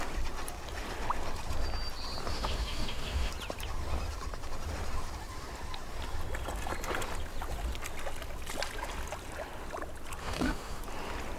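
Low wind rumble on the microphone, with small clicks and water sounds around an inflatable raft. Near the end there is a burst of splashing as a hooked brook trout thrashes at the surface beside the raft.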